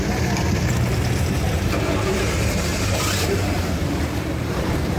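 Off-road tour jeep engine running with a steady low rumble. A short burst of hiss about three seconds in.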